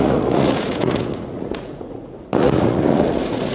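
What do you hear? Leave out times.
Rampaging Warlord 42-shot firework barrage cake firing.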